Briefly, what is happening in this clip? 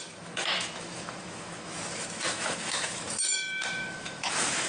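Wrench tightening the rear axle bolts of an ATV: irregular sharp metallic clicks and clinks.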